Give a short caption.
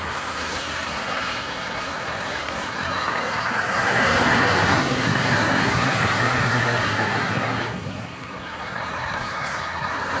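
Scania R500's 16-litre V8 diesel engine pulling the tractor unit around and away, the revs rising and falling several times, with a thin high whistle that follows the revs.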